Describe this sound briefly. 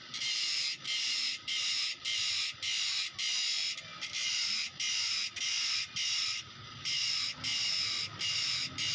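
Bench grinder's thin abrasive disc grinding teeth into a steel hand saw blade.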